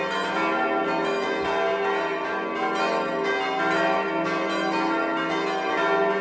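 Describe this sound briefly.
Several church bells ringing together in a full peal: a dense, unbroken run of overlapping strikes over a steady lingering hum.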